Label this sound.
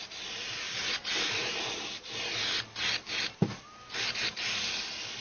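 spray can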